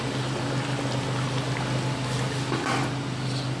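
Steady low hum with a faint hiss behind it, broken by one short sharp sound about three seconds in.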